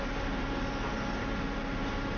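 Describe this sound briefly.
Steady engine drone with a few constant hums, running evenly without change in speed.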